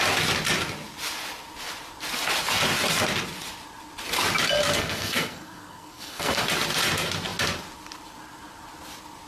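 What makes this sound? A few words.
toilet paper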